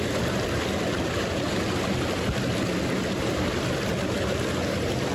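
Fast mountain stream water rushing and splashing over rocks and a log close to the microphone: a loud, steady rush.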